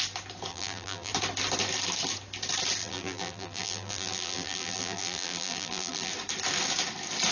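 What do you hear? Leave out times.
Metallised anti-static bag crinkling and crackling as it is peeled open and pulled off a drawing-tablet screen: irregular crackles throughout.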